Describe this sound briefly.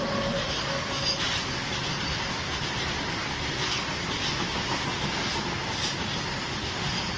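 WAG-9 three-phase electric locomotive and its long rake of covered freight wagons passing close at speed.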